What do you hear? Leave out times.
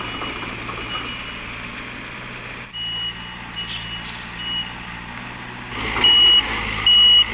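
Komatsu PC58UU mini excavator's diesel engine running steadily while the machine travels on its tracks.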